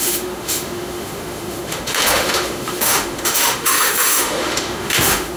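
Kitchen drawer and metal utensils clattering as a spoon is taken out: a few short knocks and clinks, with a brief rattle in the middle and the loudest knock near the end.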